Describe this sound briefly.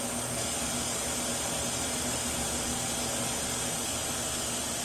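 Machine tool running steadily in a machine shop.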